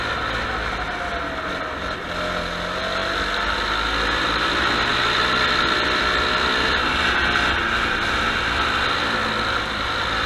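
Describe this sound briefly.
Go-kart engine heard from the kart's onboard camera, its revs rising and falling again and again with the throttle, under a steady hiss.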